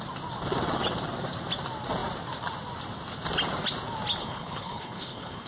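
Small black bird's wings flapping as it takes off, with a rustling burst about a second in and three sharp flaps between three and a half and four and a half seconds in. Faint bird chirps behind.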